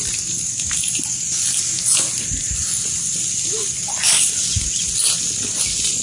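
Charcoal embers under marinated whole chickens on spits, hissing steadily with scattered crackles and pops.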